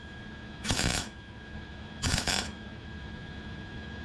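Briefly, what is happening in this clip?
Wire-feed welder laying short tack welds on the cracked sheet-steel firewall of a Ford Mustang: four brief bursts of arc, the first little more than a click and the last two each broken into quick pulses. The tacks are kept short so the panel does not get too hot.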